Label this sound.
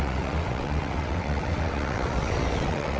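road traffic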